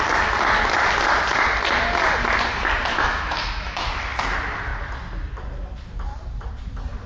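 Spectators clapping between rallies, the applause dying away over about five seconds.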